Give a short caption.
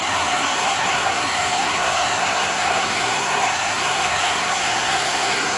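Handheld router cutting a rabbet along a plywood cabinet panel.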